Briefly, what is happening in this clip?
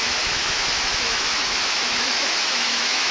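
Waterfall of many strands pouring down a cliff and over a stepped ledge into a pool: a steady, dense rush of falling water.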